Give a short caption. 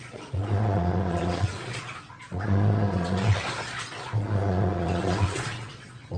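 Toshiba Star Crystal Drum 5 kg washing machine in its wash cycle.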